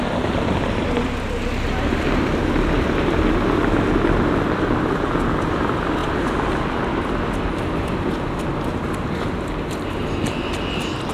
Berlin: Vermessungspunkt Friedel- / Pflügerstraße - Klangvermessung Kreuzkölln ::: 06.10.2012 ::: 03:29
Berlin, Germany, 6 October 2012, 03:29